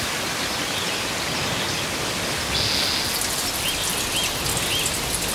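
Water trickling down a wet rock face and dripping into a small pool: a steady splashing patter. From about halfway through, small high chirps repeat about twice a second.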